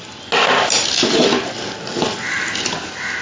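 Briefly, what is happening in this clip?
Steel spoon clinking against a mixer jar and sugar cup while a spoonful of sugar is added to cut strawberries.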